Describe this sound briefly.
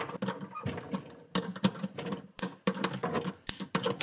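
Metal compression fittings of a 3/8-inch retrofit tee on a sink's cold-water shutoff valve clicking, clinking and scraping as they are handled, threaded together and tightened with wrenches. The clicks are irregular and come in denser spells.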